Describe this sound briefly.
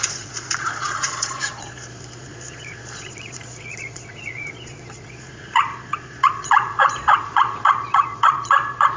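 Wild turkeys.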